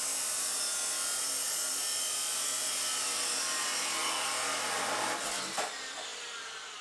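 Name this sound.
chop saw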